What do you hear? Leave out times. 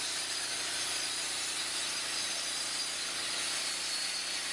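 Stand-up concrete grinder running steadily, its grinding head abrading the old acid stain off a concrete slab, with a steady high whine over the grinding noise.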